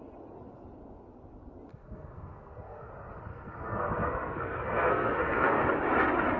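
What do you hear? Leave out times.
Jet noise from the Frecce Tricolori's formation of Aermacchi MB-339 jets passing overhead.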